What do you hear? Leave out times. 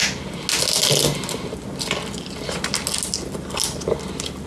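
Crunching bite into a hard corn taco shell.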